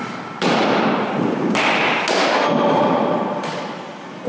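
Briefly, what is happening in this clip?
A baseball smacking into leather gloves.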